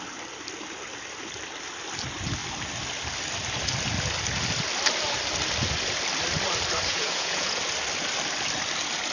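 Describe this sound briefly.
Stream water running over a low concrete sill.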